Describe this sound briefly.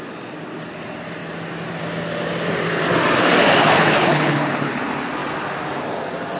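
A car driving past on the street.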